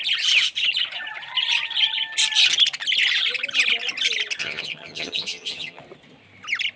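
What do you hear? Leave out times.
A flock of budgerigars chattering continuously at close range.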